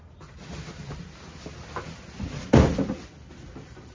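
A large cardboard shipping box being handled and set down on the pavement after being lifted off an air handler: light cardboard knocks and scuffs, then one loud thump a little under three seconds in.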